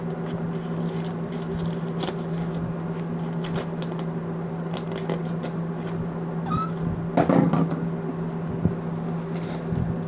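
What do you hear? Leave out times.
Thin Bible pages rustling and crinkling in small clicks as a monkey paws at them and turns them, over a steady low hum.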